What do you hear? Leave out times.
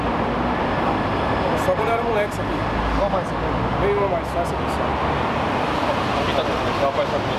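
Steady road traffic noise from a busy highway.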